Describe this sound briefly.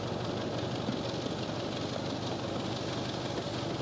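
BR Class 33 diesel locomotive under way, its Sulzer eight-cylinder diesel engine running with the wheels clattering over the rails.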